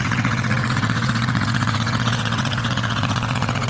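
1910 Hanriot monoplane's air-cooled engine running steadily with fast, even firing pulses, on its takeoff run for a short hop.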